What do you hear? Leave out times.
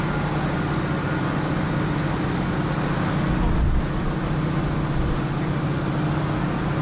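Steady low machinery hum.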